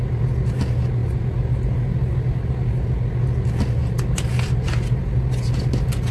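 Mechanical pencil scratching on paper in a run of short sketching strokes, mostly in the second half, over a steady low hum.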